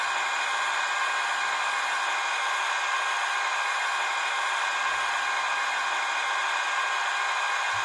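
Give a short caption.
Small electric motors and gearing inside a Roco H0-scale model railway crane (EDK 750) running with a steady whir as the boom and hook move.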